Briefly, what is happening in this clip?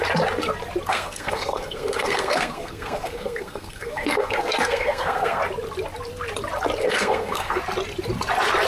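Small sea waves lapping and splashing irregularly against shoreline rocks.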